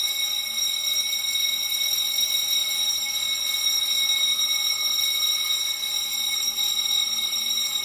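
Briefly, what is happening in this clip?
Fire alarm sounding one continuous, steady high-pitched tone, set off by a smoke detector put into alarm with test smoke: the panel is in a fire condition.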